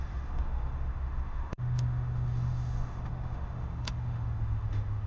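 Steady low rumble of nearby road traffic, broken by a brief dropout just under two seconds in, with a single sharp click about four seconds in.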